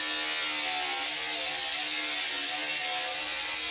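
Cordless angle grinder cutting through the sheet-metal cover of a distribution board: a loud, steady, harsh grinding.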